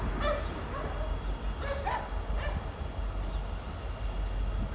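A dog barking a few short times in the first half, over a steady low rumble.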